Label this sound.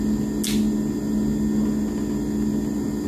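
eating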